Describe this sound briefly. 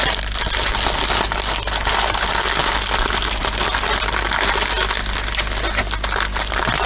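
Small plastic drill bags crinkling and rustling as they are handled and bagged up together, an irregular crackle that goes on throughout.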